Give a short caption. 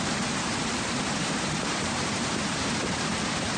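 Steady rushing of a small woodland creek cascading over rocks.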